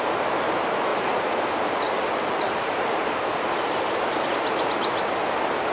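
Forest ambience: a steady rushing noise with a few bird calls over it, two quick downward-sweeping chirps about one and a half seconds in and a fast trill a little past the middle.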